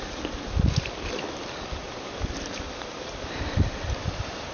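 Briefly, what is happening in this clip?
Water sloshing and splashing in a shallow, muddy pool as someone wades and works with his hands in it.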